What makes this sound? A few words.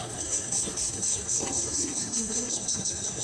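insect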